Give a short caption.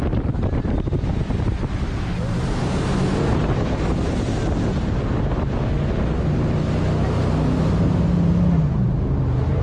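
Jet boat running at speed on a river, with heavy wind buffeting the microphone over the rush of water.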